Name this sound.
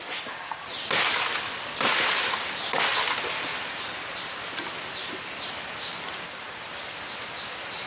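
knife chop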